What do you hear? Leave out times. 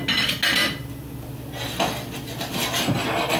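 Scattered clinks and knocks of hard household objects being handled, with four sharp ones standing out, over a steady low hum.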